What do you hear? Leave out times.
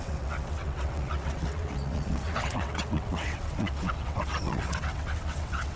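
Two English Cocker Spaniels playing together: scuffling and short dog vocalisations.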